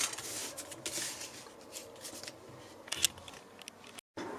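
Paper flyers, leaflets and cards being handled and shuffled on a desk: soft scattered rustling with light slaps and clicks of paper, stopping abruptly near the end.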